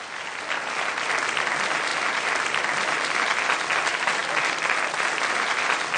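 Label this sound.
applause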